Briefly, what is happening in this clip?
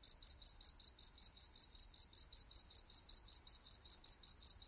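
Cricket chirping, a high-pitched chirp repeated in a steady, even rhythm without a break.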